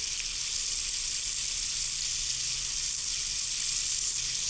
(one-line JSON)
{"title": "Malton, UK - water leaking from borehole ...", "date": "2022-07-22 06:17:00", "description": "water leaking from borehole ... supplies to an irrigation system ... dpa 4060s in parabolic to mixpre3 ... spraying a potato crop ...", "latitude": "54.13", "longitude": "-0.56", "altitude": "105", "timezone": "Europe/London"}